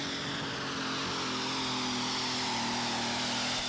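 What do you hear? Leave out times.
A Case pulling tractor's engine runs hard at high, steady revs under full load down the track.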